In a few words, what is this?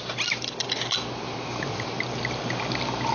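pouring liquid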